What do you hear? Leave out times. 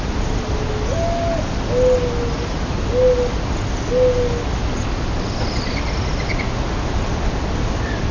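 A bird giving a short series of low coos: a first note that rises.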